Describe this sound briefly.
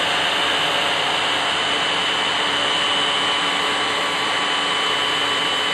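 Upright vacuum cleaner running on carpet: a steady rush of air with a high motor whine.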